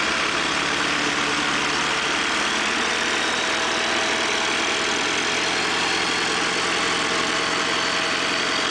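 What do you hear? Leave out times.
Mitsubishi 4D56 2.5-litre four-cylinder turbodiesel, out of the vehicle, idling steadily, with a thin high whine that slowly rises in pitch.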